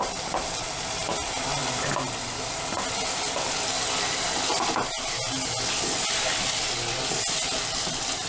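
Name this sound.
frying food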